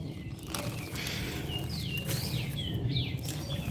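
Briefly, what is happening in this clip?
A bird calling repeatedly.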